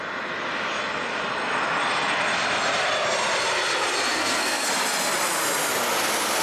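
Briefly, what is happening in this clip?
Two jet airliners passing low overhead on landing approach, one after the other.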